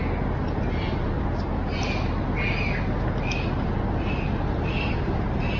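A bird calling over and over, short calls about one every half second to second, over a steady low background hum.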